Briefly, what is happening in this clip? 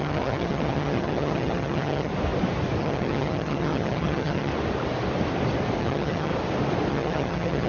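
Shallow rocky stream rushing and splashing over stones, a steady unbroken rush of water.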